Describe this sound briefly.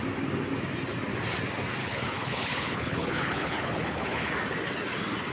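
Steady rushing noise of a river in heavy flood.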